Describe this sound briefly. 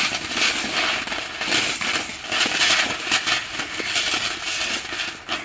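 Small category F1 gold fountain firework (Weco Flitze Feuerstein) hissing as it sprays sparks and green and red stars, with many fast crackles through the spray.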